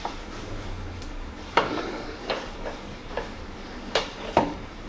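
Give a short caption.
Irregular sharp clicks, about eight of them, as a greased tapered roller bearing is set by hand into a motorcycle's steering head.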